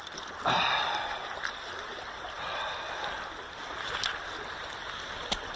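River current running steadily around a wading angler, with a short splash a little under a second in and a few sharp clicks later.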